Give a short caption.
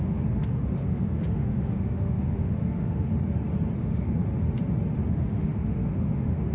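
Steady low drone of a jet airliner in flight, heard from inside the passenger cabin: engine and airflow noise, even throughout with no changes.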